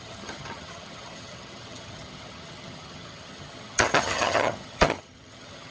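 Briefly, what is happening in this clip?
Steady workshop background noise with a low hum.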